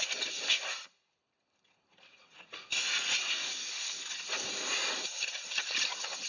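Compressed-air blow gun on a quarter-inch air line blasting debris off the underside of a lawnmower deck: a loud hiss of rushing air that cuts off about a second in, then starts again about two seconds later and keeps going.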